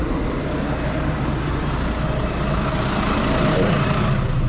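Tractor engine running steadily with the harrow seeder hitched on, a dense mechanical noise that swells slightly about three seconds in.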